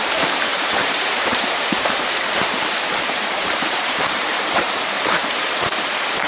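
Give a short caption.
Steady hiss of water, with scattered sharp taps through it.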